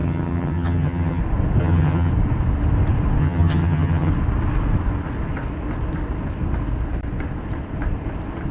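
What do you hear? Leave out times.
Wind and riding noise on a bike-mounted action camera's microphone.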